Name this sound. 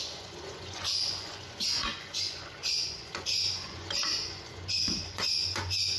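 spoon stirring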